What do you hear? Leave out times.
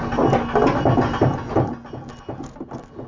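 Brass plumbing union being handled and lifted apart on a water heater's pipe.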